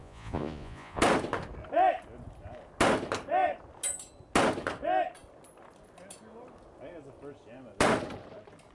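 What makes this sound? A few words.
rifle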